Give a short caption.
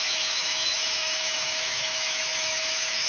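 Power tool running steadily.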